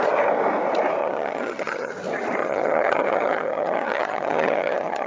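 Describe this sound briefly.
Skateboard wheels rolling over smooth concrete ramps and transitions: a loud, continuous rolling rumble with occasional sharp clacks of the board.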